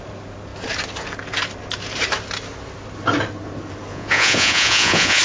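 Sandpaper on a handmade walnut sanding block rubbed briskly over wood: a burst of quick rasping strokes lasting about a second near the end, after a few faint scrapes and handling sounds.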